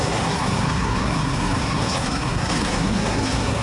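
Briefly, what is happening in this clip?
John Deere D105 riding lawn tractor's engine running steadily as it drives across the lawn.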